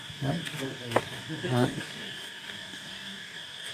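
Steady high-pitched insect chorus in the background, with a single sharp click about a second in.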